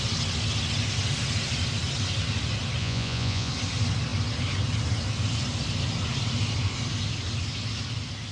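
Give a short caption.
Steam locomotive 5910 venting steam in a loud, steady roar, a deep rumble under a broad hiss.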